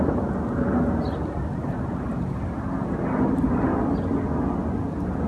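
Steady low rumble of distant engine noise, swelling a little about three seconds in, with a few faint high chirps.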